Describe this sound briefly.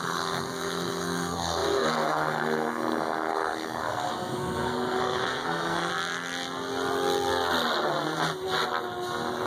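SAB Goblin 700 electric RC helicopter flying overhead: a continuous motor and rotor-blade whine whose pitch repeatedly slides down and back up as the rotor is loaded through the manoeuvres.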